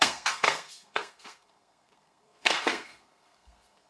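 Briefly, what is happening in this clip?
A run of sharp taps and knocks in a room.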